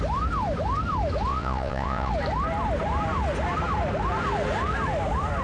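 Police car siren in yelp mode, its pitch rising and falling about twice a second, heard from inside the pursuing patrol car over the engine and road rumble.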